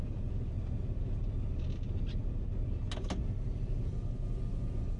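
Scania truck's diesel engine idling, heard inside the cab as a steady low rumble. A few short clicks come about one and a half and two and a half seconds in.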